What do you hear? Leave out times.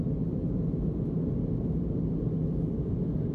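Steady cabin noise inside an Airbus A321neo in flight, the even rumble of airflow and its CFM LEAP-1A engines heard from a window seat.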